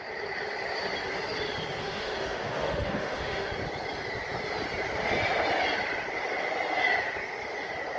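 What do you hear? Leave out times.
A container freight train passing close at speed.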